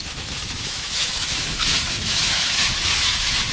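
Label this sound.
dog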